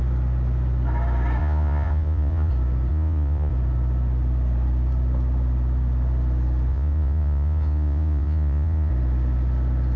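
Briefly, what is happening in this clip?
Motor grader's diesel engine running steadily at constant speed while spreading stone.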